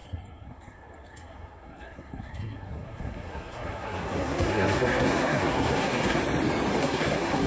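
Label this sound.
train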